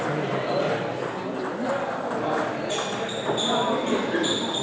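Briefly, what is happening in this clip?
Celluloid-type table tennis balls clicking sharply off paddles and tables in rallies, many short hits scattered throughout, over a steady murmur of many voices in a large hall.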